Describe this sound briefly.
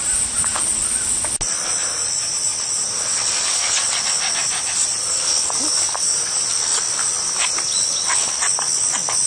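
Insects chirring steadily in a high, continuous trill.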